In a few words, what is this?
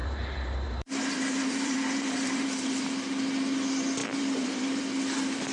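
hum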